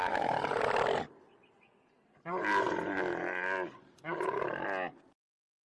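A camel calling with its mouth open: three loud, drawn-out calls. The first ends about a second in, the second lasts about a second and a half, and the third lasts about a second, with short quiet gaps between them.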